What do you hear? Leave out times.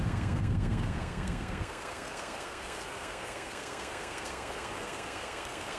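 Steady heavy rain hissing evenly.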